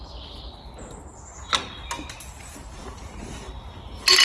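A couple of light metallic clicks, then about four seconds in a sharp metal-on-metal clink that rings on briefly: a small steel tool or part striking metal during work with a screwdriver on a locking screw.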